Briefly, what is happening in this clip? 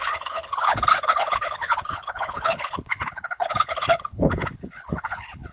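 Turkeys gobbling.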